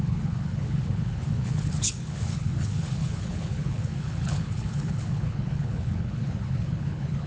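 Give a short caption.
Steady low background rumble.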